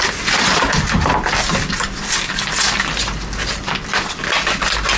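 MRE ration pouches and packaging being handled: irregular crinkling and crackling of the packets, with a sharper crackle about four and a half seconds in.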